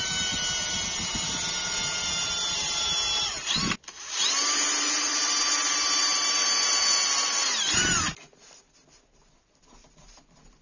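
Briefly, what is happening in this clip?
Cordless drill-driver driving screws to fix a concealed cabinet hinge into a resin-filled hinge seat in an MDF door.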